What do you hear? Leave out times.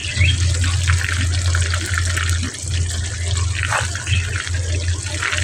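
Battered fish pieces deep-frying in hot oil in a karahi: steady sizzling and bubbling with scattered crackles, over a steady low hum.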